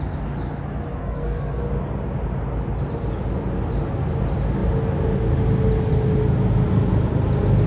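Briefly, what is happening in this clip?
Bicycle tyres rolling over a gravel towpath.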